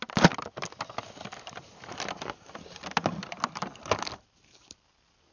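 Plastic shrink wrap on a model train kit box crinkling as a lavalier microphone is rubbed directly on it: close, loud rustling full of sharp crackles that stops suddenly about four and a half seconds in.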